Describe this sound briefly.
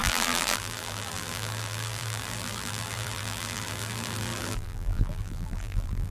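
Water of a small moorland burn rushing and trickling over rocks at the top of a waterfall.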